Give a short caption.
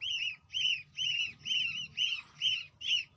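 Goslings peeping.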